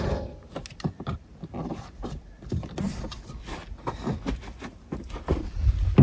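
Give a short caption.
Handling noise from a rooftop tent being folded shut: light rustling and scattered clicks as the fabric is tucked in and the cover pressed down.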